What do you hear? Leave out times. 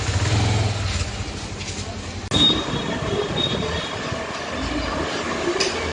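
A road vehicle in motion heard from on board: a steady low engine and road rumble.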